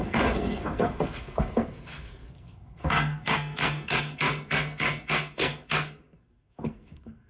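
Hammer tapping on a lawn-mower deck spindle to seat a new bearing: a few uneven knocks, then a quick even run of about fifteen taps, about five a second, that stops about six seconds in.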